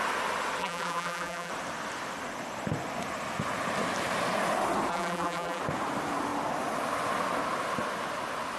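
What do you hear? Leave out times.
Aerial fireworks shells bursting in the distance.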